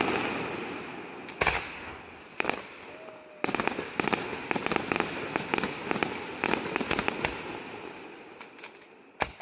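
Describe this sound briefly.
Fireworks display.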